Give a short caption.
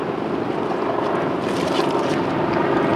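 Distant engine drone, steady and slowly growing louder.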